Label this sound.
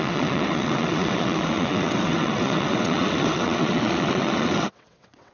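gas torch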